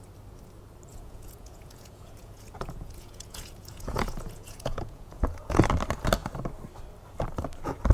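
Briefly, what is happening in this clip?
Clear slime packed with small foam beads being stirred and kneaded by hand in a plastic tub: irregular sticky crackling and crunching.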